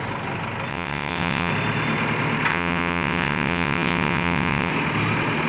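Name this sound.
backhoe loader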